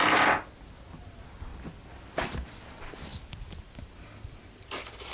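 Off-camera handling noises: short rustles of packaging and fabric, a louder one right at the start, a longer one about two and a half seconds in, and a brief one near the end.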